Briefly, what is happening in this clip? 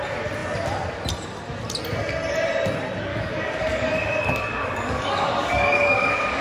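Indoor volleyball match in a large echoing hall: players shouting and calling to each other through the rally and between points, with the sharp smack of ball hits and the ball bouncing on the wooden floor.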